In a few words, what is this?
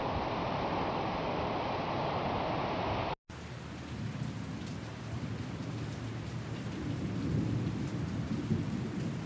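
thunderstorm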